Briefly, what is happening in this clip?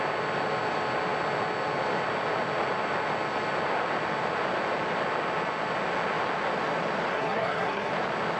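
Electric motor and propeller of a Sky Surfer RC glider running under power, heard from a camera on the plane: a steady whine over rushing air.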